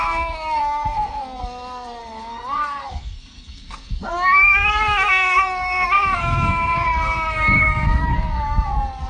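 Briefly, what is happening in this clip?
Tabby cat yowling in two long, drawn-out calls.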